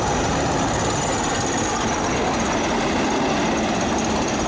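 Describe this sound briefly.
British Rail Class 20 and Class 37 diesel locomotives (English Electric 8SVT and 12CSVT engines) working in tandem with a nuclear flask wagon, passing at speed.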